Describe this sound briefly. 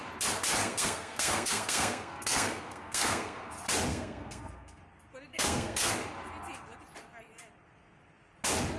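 Semi-automatic pistol shots echoing in an indoor shooting range.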